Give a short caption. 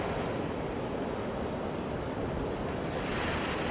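Ocean surf washing ashore, with wind buffeting the microphone as a low, fluttering rumble.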